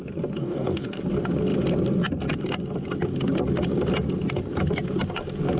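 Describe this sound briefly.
Heavy rain of a hailstorm beating on and around a GoPro: a loud, steady low rumble with many sharp ticks of drops striking close to the microphone.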